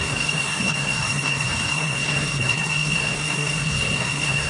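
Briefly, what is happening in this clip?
Cessna 172E Skyhawk's six-cylinder Continental engine and propeller droning steadily in flight.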